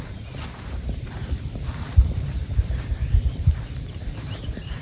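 Steady high-pitched insect chirring in a field, with irregular low rumbling thumps on the microphone from about two seconds in.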